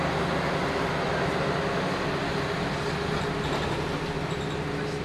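Interior of a Jelcz 120M/3 city bus under way: its WSK Mielec 11/300/1 diesel engine running steadily under a haze of road and cabin noise.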